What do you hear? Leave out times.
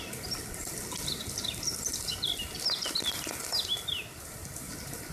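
Ants swarming over a pine-needle ant mound, making a faint crackling sizzle of countless tiny clicks.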